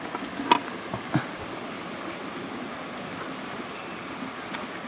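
Steady rush of a stream, with a few faint short clicks in the first second and a half.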